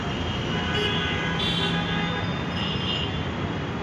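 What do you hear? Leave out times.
Heavy city street traffic heard from above: a steady din of engines and tyres from a jammed road, with vehicle horns tooting several times.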